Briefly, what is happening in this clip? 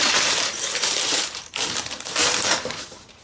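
Sealed plastic bags of LEGO bricks crinkling as they are handled and laid out on a table, along with the cardboard set box being opened.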